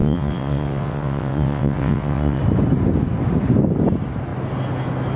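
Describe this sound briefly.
Wind buffeting a handheld camera's microphone: a gusty low rumble that surges irregularly, over a steady low hum.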